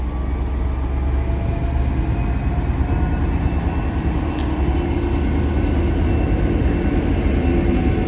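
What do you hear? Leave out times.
DB Cargo MZ-class diesel locomotive passing with a deep engine drone.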